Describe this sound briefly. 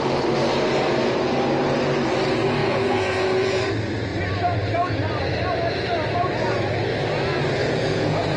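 A pack of dirt late model race cars with 602 crate V8 engines running at racing speed around a clay oval, a loud steady blend of many engines.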